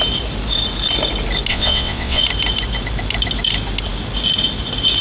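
Light metallic clicks and scrapes of a thin steel rod being worked into the small hole in the face of a welded steel bolt, metal tapping and rubbing on metal at irregular moments.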